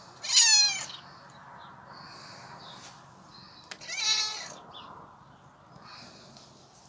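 Grey domestic cat meowing twice, about three and a half seconds apart; the first meow falls in pitch.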